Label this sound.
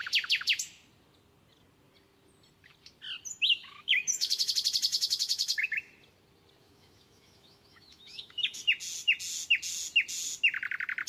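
bird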